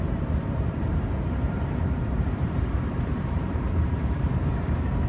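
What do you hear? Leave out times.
Cabin noise inside the Shanghai Transrapid maglev train as it speeds up to about 300 km/h: a steady deep rush of air and vibration.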